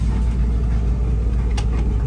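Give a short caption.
Steady rush of wind and road noise inside a moving car with the window rolled down, a heavy low rumble of air buffeting.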